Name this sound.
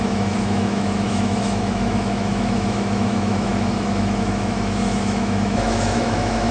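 machinery hum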